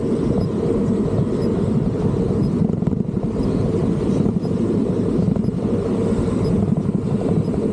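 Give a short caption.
Wind and road noise on an action camera's microphone while riding a bicycle in city traffic: a steady low rushing noise with no let-up.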